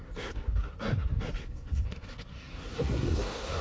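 Dog panting and sniffing with its nose pushed into a hole it is digging in soil. Short irregular scratchy noises run through the first half, and a steadier rushing breath takes over near the end.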